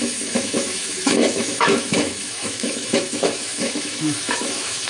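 Sliced onions and carrots sizzling in oil in a metal kadai as a perforated metal spoon stirs and scrapes them against the pan, with a few sharper knocks of the spoon on the pan about one and a half to two seconds in.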